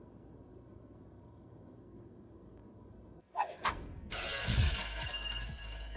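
Electric school bell ringing loudly for about two seconds, preceded by a short rising whoosh about three and a half seconds in and by faint room hum before that.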